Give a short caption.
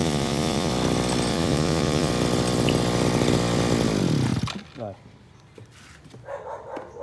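Zenoah GE2KC two-stroke brush-cutter engine revved in short blips, its pitch rising and falling.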